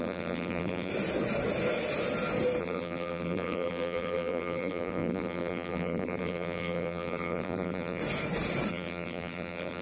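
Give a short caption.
Passenger train carriages rolling past at close range, the wheels squealing with several high steady tones over the rumble of wheels on rails.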